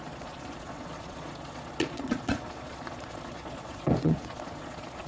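A pot of chicken and uri (flat bean) curry simmering on a gas hob, with steady bubbling. A few sharp pops come about one and a half seconds in, and a louder knock comes about three and a half seconds in.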